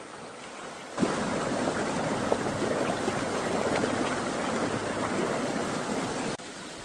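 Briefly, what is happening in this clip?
Running stream water, a steady rushing noise.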